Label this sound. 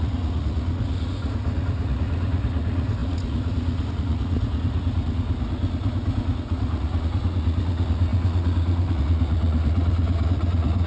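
dirt bike engine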